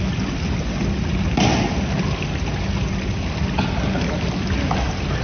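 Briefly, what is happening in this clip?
Pool water sloshing and splashing around a wading player.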